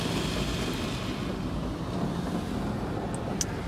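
Automatic car wash machinery heard from inside the car: a steady rushing noise.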